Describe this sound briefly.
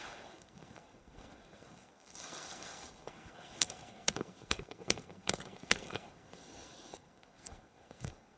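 A knife working a freshly cut green stick.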